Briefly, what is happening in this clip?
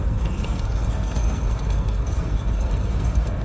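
Steady road and engine noise inside a moving car's cabin: a low, even rumble, with faint scattered ticks above it.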